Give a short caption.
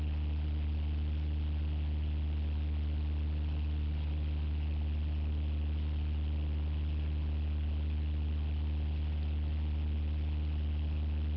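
Cessna 172's piston engine and propeller running steadily in cruise flight: a loud, even drone with a strong low hum and airflow hiss, unchanged throughout.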